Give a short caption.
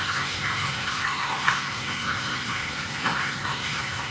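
Batter fritters frying in a pan of hot oil, a steady sizzle.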